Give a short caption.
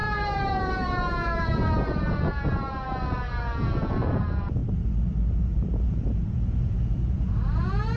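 A siren holds a steady wail.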